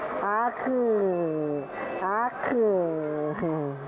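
A person's voice giving two long wordless calls, a drawn-out "aak", each jumping up and then sliding down in pitch for more than a second.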